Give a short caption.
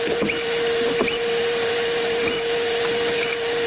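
Stepper motors of an Ooznest WorkBee Z1+ CNC router whining in short pitched tones that change pitch as the gantry moves, over a steady hum.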